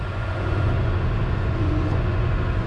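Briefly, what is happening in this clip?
Truck engine idling steadily, a low drone with a fainter higher hum that comes and goes.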